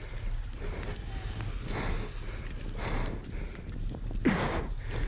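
Wind buffeting a body-worn microphone with a steady low rumble. Several short breathy bursts come every second or so, the loudest about four seconds in with a brief falling tone.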